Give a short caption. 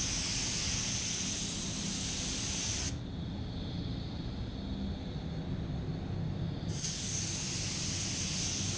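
Compressed air hissing through a gravity-feed spray gun laying clearcoat onto a car bonnet.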